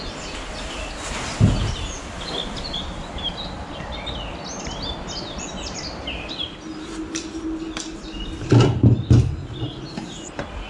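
Small songbirds chirping and twittering in the background. There is a single thud about one and a half seconds in, and a few heavy knocks and thumps near the end, the loudest sounds, as camera gear is handled in a wooden hide.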